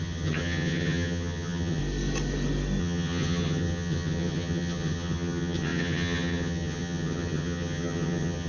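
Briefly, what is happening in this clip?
Steady low electrical hum.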